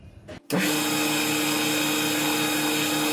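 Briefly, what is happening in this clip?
Belt sander running steadily while a steel cross peen hammer head is pressed against the moving abrasive belt, grinding the metal and throwing sparks.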